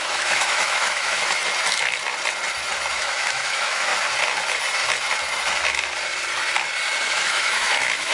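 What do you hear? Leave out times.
Electric hand mixer running steadily, its twin beaters whisking flour and milk into a cake batter.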